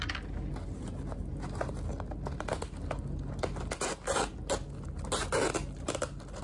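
A clear plastic convenience-store ice cup being handled and its sealed lid peeled open: irregular crackling and clicking of thin plastic, with the ice shifting inside. The crackles grow denser and louder in the second half.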